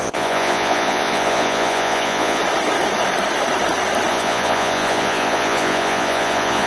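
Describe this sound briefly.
River water rushing steadily over stones.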